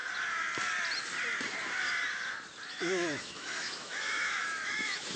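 Crows cawing repeatedly, with a few sharp clicks and snaps of willow branches being piled onto a heap.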